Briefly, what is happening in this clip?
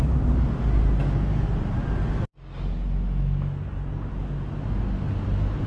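Street traffic noise: motor vehicles' engines running and passing in a steady low rumble.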